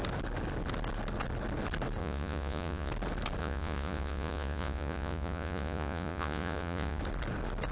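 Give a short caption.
Tyres running on a loose gravel road at about 60 km/h, heard from inside the car's cabin: a steady, loud rumble with small stones constantly ticking and pinging against the car.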